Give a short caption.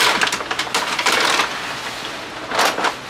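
Clear plastic sheeting crinkling and rustling in irregular bursts as it is handled and crumpled by gloved hands.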